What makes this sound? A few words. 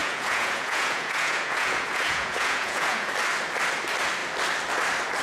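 applause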